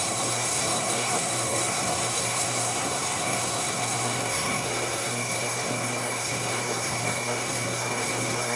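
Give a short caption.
Trane XL14 heat pump's scroll compressor running in defrost (cooling mode) with the outdoor fan off: a steady hum over a broad hiss.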